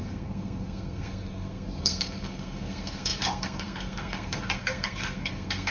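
A spoon clinking and tapping against a bowl, starting a little over one and a half seconds in and turning into quick, light clinks several a second near the end, over a steady low hum.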